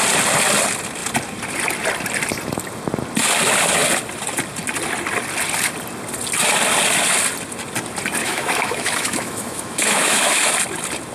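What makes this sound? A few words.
water pouring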